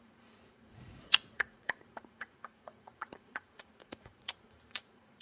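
Typing on a computer keyboard: irregular key clicks, about three or four a second, starting about a second in after a quiet stretch with a faint steady hum.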